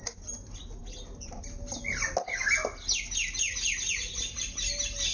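Many caged birds chirping and twittering at once, rapid high-pitched falling notes that grow denser from about two and a half seconds in.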